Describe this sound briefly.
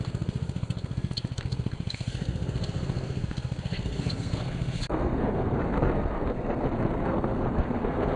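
Scooter engine running steadily while riding on a wet road, with tyre and wind noise.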